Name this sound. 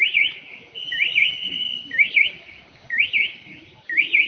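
chirp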